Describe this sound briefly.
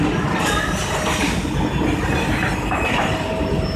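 Factory din from a footwear assembly line: conveyor belts and machinery running with a steady rumble and a faint hum, broken by frequent clatter and knocks.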